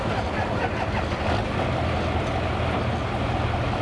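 Diesel pulling pickup's engine idling steadily at a standstill, the sled still hooked behind it at the end of its pull.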